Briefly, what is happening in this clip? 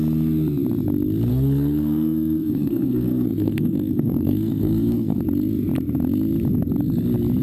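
Quad (ATV) engine running close up while riding.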